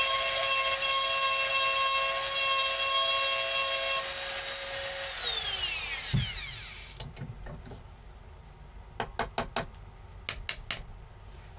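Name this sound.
rotary tool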